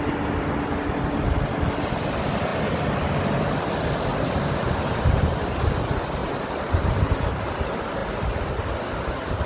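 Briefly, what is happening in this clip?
Ocean surf breaking on a beach below, a steady rush, with wind buffeting the microphone in low gusty rumbles.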